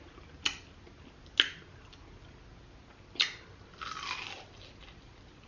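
Close-up biting and chewing of crunchy deep-fried breaded seafood: a handful of separate sharp crunches about a second apart, with a short wet mouth sound near the end.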